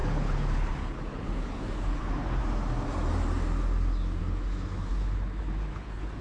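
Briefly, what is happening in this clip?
A motor scooter's small engine running at idle, a steady low hum.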